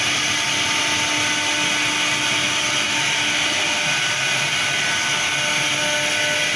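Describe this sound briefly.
CNC router spindle running steadily while its bit carves a 70 mm thick wooden door panel: a constant mechanical whine over the hiss of wood being cut.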